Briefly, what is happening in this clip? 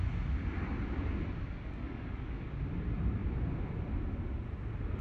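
Jet engines of a Boeing 737-800 airliner roaring at go-around thrust as it passes low and climbs away.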